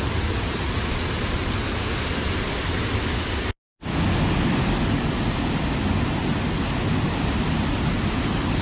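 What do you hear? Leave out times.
Waterfall close by: loud, steady rushing of falling water.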